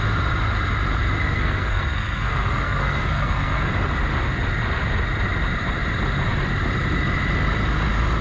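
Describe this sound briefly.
Motorcycle engine running steadily on the move, with a dense low rumble throughout.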